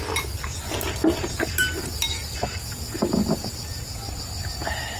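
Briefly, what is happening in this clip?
Eating at a table: chopsticks clicking against porcelain bowls, with slurping and chewing in short irregular bursts.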